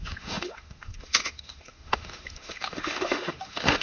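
A hooked skipjack herring splashing and thrashing at the water's surface near the bank as it is reeled in, with scattered sharp clicks and a low rumble of wind on the microphone.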